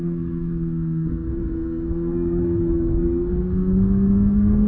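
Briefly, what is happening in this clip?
Suzuki GSX-R1000 sport bike's engine running under way at a steady throttle, heard from on board with wind noise.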